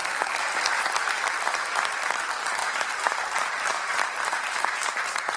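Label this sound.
audience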